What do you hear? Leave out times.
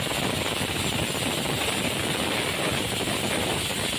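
Sawmill band saw running steadily.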